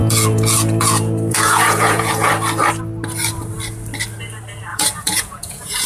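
Metal spatula stirring thick meat sauce in a pan, scraping against the pan in a run of irregular strokes that ease off for a while past the middle.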